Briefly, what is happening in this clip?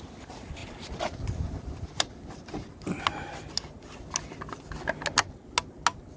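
Plastic motor-oil jug being handled and its screw cap worked.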